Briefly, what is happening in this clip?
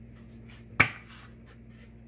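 A stack of postcards handled and shuffled by hand: card stock rubbing, with a few sharp clicks of cards snapping or tapping together.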